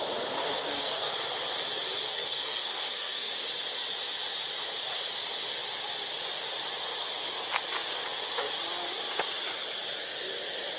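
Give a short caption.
Steady high-pitched drone of insects in the forest canopy.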